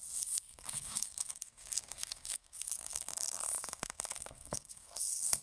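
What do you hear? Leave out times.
Clear cellophane wrap being peeled and torn off a cardboard box by hand, crinkling and crackling irregularly, with a few brief pauses.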